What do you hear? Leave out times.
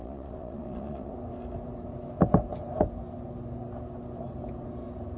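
A steady electric hum with several held tones.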